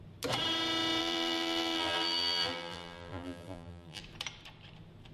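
The MobileCrimp crimper's buzzer sounding one steady horn-like tone for about two seconds, signalling that the crimp is complete. A few light clicks and knocks of handling the fitting follow.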